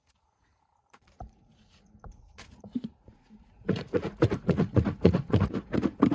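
Kitchen knife peeling green bananas in quick strokes, a fast run of crisp cutting sounds about six a second, starting about three and a half seconds in. Before that only a few faint knocks.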